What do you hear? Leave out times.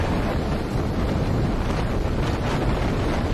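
Wind buffeting the microphone of a moving vehicle, with road and traffic noise underneath, steady throughout.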